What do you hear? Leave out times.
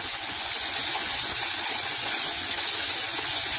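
Battered chicken fillet deep-frying in hot oil: a steady, vigorous sizzling and bubbling of the oil around the golden-brown, nearly done fillet.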